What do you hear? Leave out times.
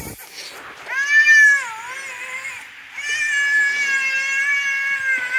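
A young child's high-pitched drawn-out whining cries.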